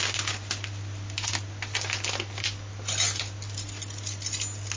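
A set of metal measuring spoons on a ring clinking and rattling in scattered light clicks, with brief rustling, as baking powder is scooped from its container, over a steady low hum.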